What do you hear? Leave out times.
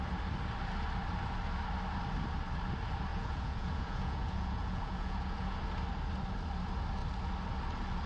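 Steady wind rush over a bicycle-mounted camera's microphone at about 48 km/h, mixed with road-bike tyres rolling on asphalt.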